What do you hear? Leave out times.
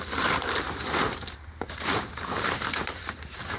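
A tarp and a fabric snowmobile cover rustling and crinkling as they are pulled over a snowmobile and tucked down, with irregular louder crackles.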